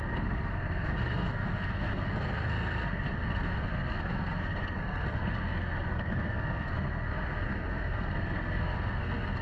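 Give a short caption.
Quarter midget race cars running their single-cylinder Briggs & Stratton Animal engines in a race, a loud continuous engine drone.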